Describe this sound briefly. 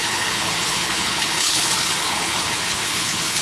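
Steady background hiss and low rumble of outdoor ambience.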